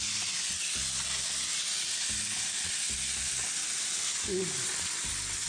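Shrimp and hogao (tomato-onion sofrito) sizzling in a very hot frying pan as they are sautéed, a steady hiss of frying.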